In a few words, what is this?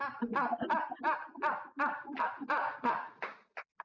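laughter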